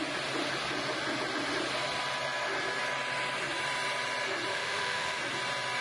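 MakerBot Replicator 2 desktop 3D printer running a print: a steady motor whir, with short whining tones that keep changing pitch as the print head moves.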